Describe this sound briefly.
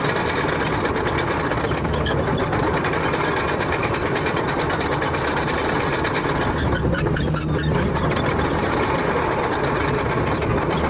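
Heavy machinery engine running steadily.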